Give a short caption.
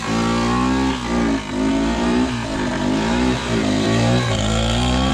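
Yamaha Badger 80 ATV engine running under throttle, its pitch repeatedly rising and falling as it revs up and backs off.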